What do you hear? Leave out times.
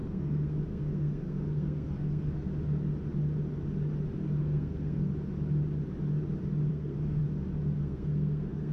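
Steady cabin drone inside a Boeing 787 taxiing with its engines at idle: a constant low hum with a rumble under it.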